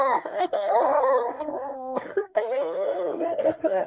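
Girls sobbing and wailing, the cries wavering in pitch and breaking off every second or so.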